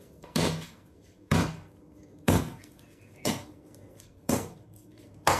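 A metal hand tool strikes concrete in steady blows, about one a second, each with a brief metallic ring, as the concrete wall of a tomb niche is broken open.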